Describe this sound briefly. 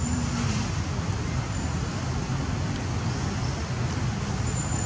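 Steady outdoor background rumble and hiss, even throughout, with no distinct events.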